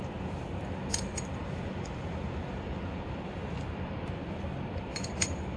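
A few light metallic clinks of a box-end wrench and the caliper's pin bolts and lock plate being handled: two just after half a second in, one more soon after, and two near the end, over a steady low hum.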